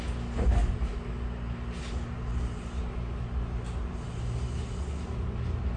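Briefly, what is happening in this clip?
Inside a Tobu 6050 series electric train running.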